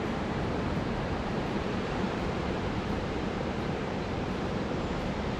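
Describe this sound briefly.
Ocean surf washing over a rocky cobble shore, a steady, even rush of noise with no single wave standing out.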